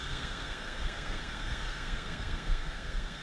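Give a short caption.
Ocean surf washing and foaming up a sandy beach, a steady rushing wash, with wind rumbling on the microphone.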